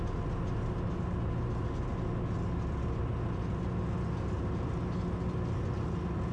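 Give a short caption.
Steady drone of running machinery in a ship's engine room: a low hum that swells and fades slowly, under a constant high whine.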